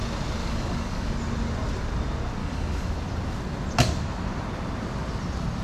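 Steady low rumble of city road traffic, with one sharp knock about four seconds in.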